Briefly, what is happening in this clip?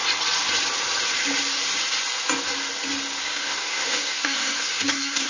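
Sauce and chopped onion, garlic and green chilli sizzling in hot oil in a wok while a metal spatula stirs and scrapes through them, with a few sharp clicks of the spatula against the pan.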